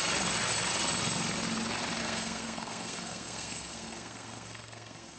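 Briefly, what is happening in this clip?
Westland Lynx AH7 helicopter, with its rotors and twin Rolls-Royce Gem turboshafts running, flying low and steady in pitch. It fades evenly as it moves away.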